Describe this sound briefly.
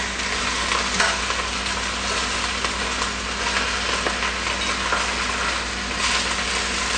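Broccoli rabe sizzling in olive oil and a little water in a stainless steel sauté pan. It is turned over with metal tongs that click against the pan now and then.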